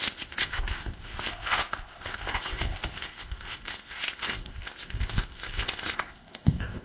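White plastic mailer bag crinkling and rustling as it is handled and cut open along its edge with scissors, with a louder crinkle near the end.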